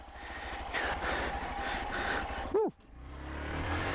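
Single-cylinder engine of a Hero XPulse 200 motorcycle running with a rapid low pulsing. There is a brief rising-and-falling tone a little under three seconds in, and then the engine pulls steadily under way with its pitch creeping up.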